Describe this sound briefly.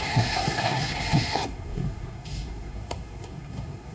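FUMA ZCUT-10 automatic rotary-disc tape cutter running, its motor whining steadily with fine mechanical ticking as it feeds and cuts tape pieces onto its disc.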